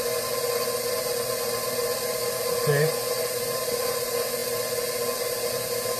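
Electric stand mixer running at a steady speed with a constant motor hum, mixing sourdough bread dough as flour is added.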